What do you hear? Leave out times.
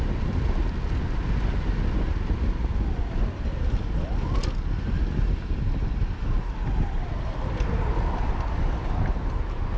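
Heavy wind noise buffeting the microphone of a cyclist riding at speed, with road traffic passing, including vehicles whose pitch falls as they go by.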